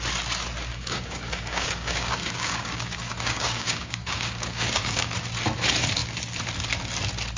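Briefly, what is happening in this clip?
A whisk stirring thick banana cake batter in a plastic tub.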